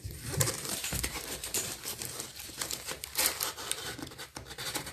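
Cardboard parcel being opened by hand: packing tape tearing and the cardboard crinkling and scraping, in an irregular run of rustles and clicks.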